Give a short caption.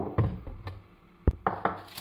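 Greasing parchment paper with butter: soft rubbing and rustling of paper on the countertop.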